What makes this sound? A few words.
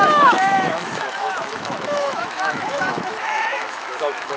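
voices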